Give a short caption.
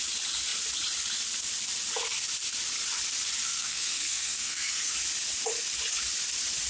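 Tilapia fillets sizzling on a round electric indoor grill.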